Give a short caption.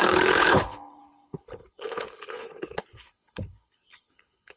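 Cordless drill driving screws into rough-cut lumber stair treads.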